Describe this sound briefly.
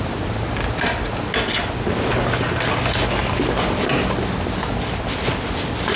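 Scattered clicks and light knocks of hard plastic car interior trim being handled as the shifter trim panel and shift boot are worked loose and lifted off the center console.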